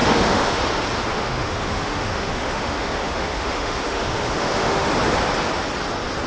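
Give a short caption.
Sea waves.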